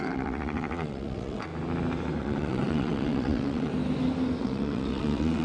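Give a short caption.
Heavy truck's diesel engine running hard on its jake (engine compression) brake, the engine note rising and falling over and over.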